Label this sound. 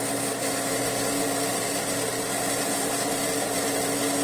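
electric motor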